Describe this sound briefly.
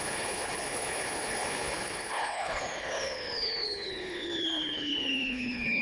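The on-board engine of a Tornado model aircraft winding down.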